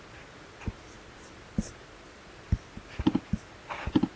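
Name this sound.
computer mouse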